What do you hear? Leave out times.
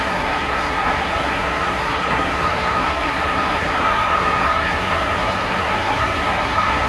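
Class 66 diesel-electric locomotive hauling a freight train on approach, its EMD two-stroke V12 engine giving a steady low rumble that grows slowly louder, with a thin steady high whine throughout.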